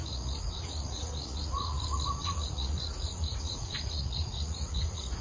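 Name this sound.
insects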